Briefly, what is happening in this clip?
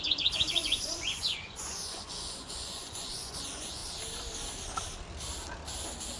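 Aerosol spray-paint can hissing in bursts that start and stop abruptly.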